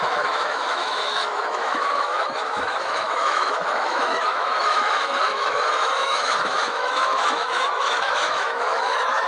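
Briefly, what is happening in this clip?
A flock of laying hens in a hen house, clucking and squawking together in a continuous dense chatter.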